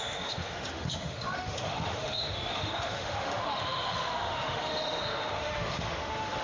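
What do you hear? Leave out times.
Din of an indoor volleyball hall during a rally: sharp ball hits and bounces and a steady chatter of voices.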